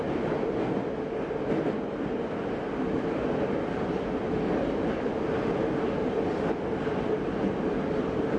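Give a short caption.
Moscow Metro 81-717.5 subway car running at speed, heard from inside the car: a steady loud rumble and rush with a steady hum.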